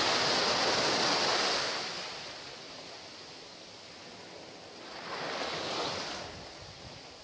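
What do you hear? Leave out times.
Small waves breaking and washing up a sandy beach.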